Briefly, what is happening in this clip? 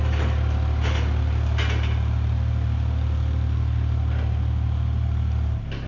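Large engine running steadily.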